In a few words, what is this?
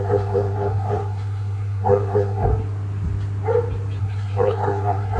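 dog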